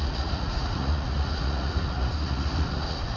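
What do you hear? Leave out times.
Gusty wind buffeting an action camera's microphone while wing foiling, with water rushing and splashing under the board.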